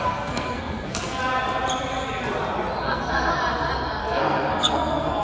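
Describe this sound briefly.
Badminton doubles rally in a large, echoing hall: sharp racket-on-shuttlecock hits and shoes squeaking on the court floor.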